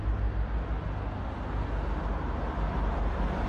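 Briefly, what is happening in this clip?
Road traffic on a town street.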